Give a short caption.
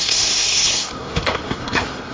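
Cordless electric screwdriver backing out a run of screws from an amplifier's back panel. The motor runs almost continuously with brief dips, and its pitch shifts from screw to screw.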